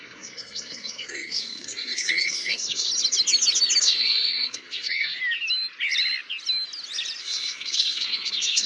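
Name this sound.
bird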